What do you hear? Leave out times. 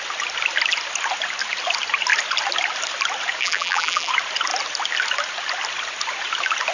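Shallow creek running over stones: a steady babble of flowing water with many small splashes and trickles.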